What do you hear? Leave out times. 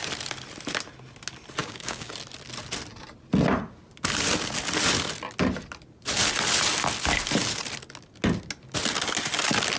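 Thin plastic carrier bag rustling and crinkling in irregular bursts as a hand rummages through it among ice cream tubs and wrapped bars, with a few sharp knocks of the packages.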